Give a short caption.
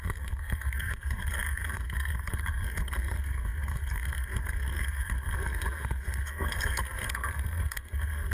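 Steady low rumble of wind and trail vibration on an action camera fixed to a mountain bike riding fast down rocky singletrack, with one sharp knock late on.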